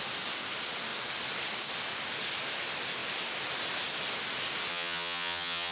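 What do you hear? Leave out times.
Rain falling steadily, an even hiss that does not change or break.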